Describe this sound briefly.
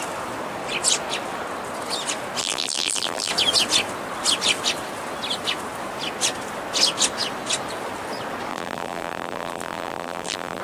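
Eurasian tree sparrow chirping.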